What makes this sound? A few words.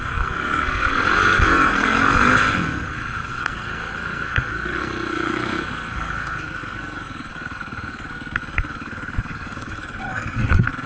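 motorcycle engine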